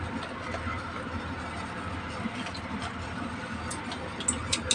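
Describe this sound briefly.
Small plastic toy accessories being set down on a plastic toy vanity.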